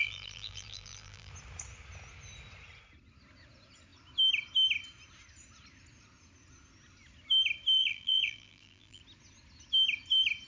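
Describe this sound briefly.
Water trickling steadily over the rocks of a small backyard creek.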